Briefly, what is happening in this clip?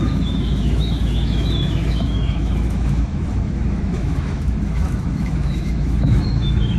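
Mercury 3.0 boat engine idling steadily in gear, a low even hum. Small birds chirp in two short bursts over it.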